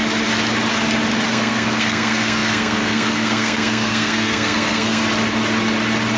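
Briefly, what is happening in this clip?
A 100-ton hydraulic waste-paper baler running, with steady machinery noise from its drive.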